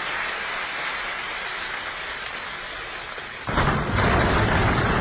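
A large group of people making a rainstorm with body percussion: a steady hiss of patter, and then about three and a half seconds in, a sudden louder, deeper rumble like a downpour with thunder breaking.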